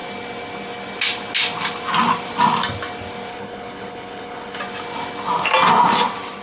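Hands handling a rear brake rotor and caliper bracket: a couple of light metallic clicks, some rubbing and scraping of metal, then one sharp metallic knock near the end. A faint steady hum runs underneath.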